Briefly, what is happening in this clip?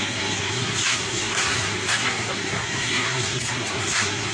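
A steady low hum with several fixed pitches, with scattered light clicks and taps as a glass and straw are handled.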